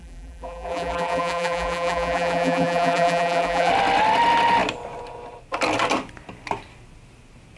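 Juki sewing machine stitching a seam for about four seconds, its hum rising in pitch as it speeds up near the end, then stopping. A few sharp clicks follow about a second later.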